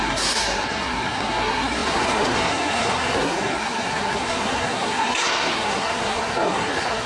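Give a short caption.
Large crawler excavator running steadily with a constant hum.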